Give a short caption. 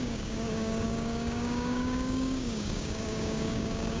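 Kawasaki Ninja ZX-10R's inline-four engine, with a straight-through exhaust, accelerating: two short blips of the throttle.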